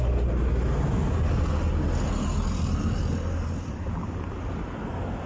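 Low rumble of a motor vehicle on the street, loudest at first and fading about four seconds in, over general street noise.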